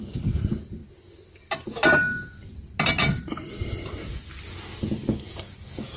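Cast iron Dutch oven being handled and set down on the iron grate of a brick rocket stove: scattered metal clanks and clicks, one about two seconds in ringing briefly, the loudest a little after three seconds.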